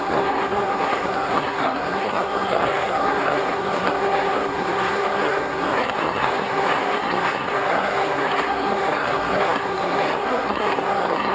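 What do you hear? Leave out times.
RC model plane's motor and propeller running at a steady, even pitch, heard from a camera mounted on the plane in flight, with air rushing over the microphone.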